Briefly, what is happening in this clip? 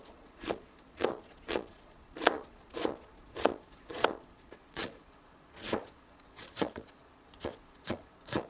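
Knife shredding cabbage on a plastic cutting board.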